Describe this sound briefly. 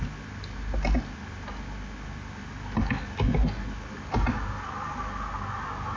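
Computer keyboard being typed on: irregular single key taps and short runs of taps with pauses between them.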